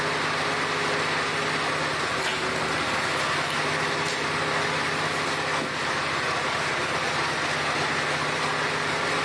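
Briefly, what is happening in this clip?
Case 444 garden tractor engine running steadily, driving the hydraulic pump of a homemade log splitter, with a faint whine that comes and goes.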